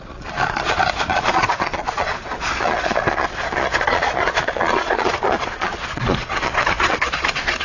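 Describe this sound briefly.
Scissors cutting through a large sheet of pattern paper.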